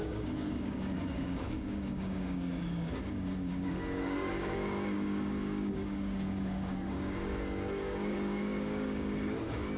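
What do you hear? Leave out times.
Volkswagen Golf GTI TCR race car's turbocharged four-cylinder engine at full throttle, heard loud from inside the cabin.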